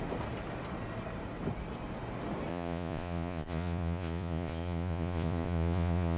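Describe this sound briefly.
Toyota FJ Cruiser's 4.0-litre V6 running at low road speed, heard from inside the cabin, together with the noise of mud-terrain tyres on a wet, muddy dirt road.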